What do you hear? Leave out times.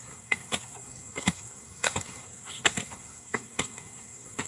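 Long-handled hoe chopping into loose soil in irregular, sharp strokes.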